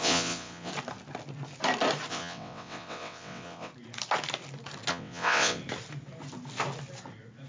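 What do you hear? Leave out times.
Handling and opening a Panini Crown Royale basketball card box and its foil-wrapped pack: scattered bursts of crinkling and tearing foil and cardboard, with a few sharp knocks in between.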